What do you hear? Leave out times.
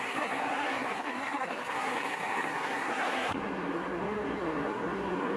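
Boats running through open sea, with rushing water and wind on the microphone.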